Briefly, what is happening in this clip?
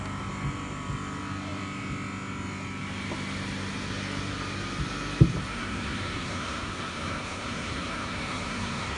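Steady mechanical hum.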